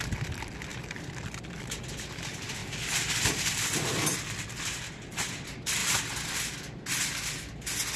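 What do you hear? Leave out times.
Aluminum foil crinkling and crackling as hands fold and press it tightly around a cooked pork butt, double-wrapping it, with a steady run of crinkles and sharper crackles along the way.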